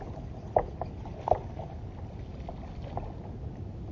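A few short splashes and knocks at a kayak while a hooked bass is fought beside the boat, over a steady low hiss.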